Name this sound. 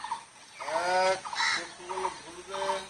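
human voice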